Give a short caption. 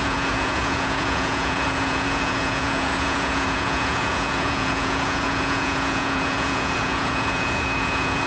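Loud, steady engine-room roar from the ship's running STX-built MAN B&W auxiliary diesel generators, with a steady high whine throughout.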